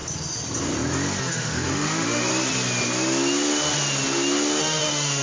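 Suzuki Spin scooter's single-cylinder engine revved up and down on the throttle. The revs climb about half a second in, then rise and fall twice, with a thin whine that rises and falls along with them.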